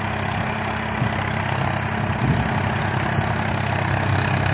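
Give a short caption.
Swaraj 963 FE tractor's three-cylinder diesel engine running steadily under load while it pulls a five-tine cultivator through the soil.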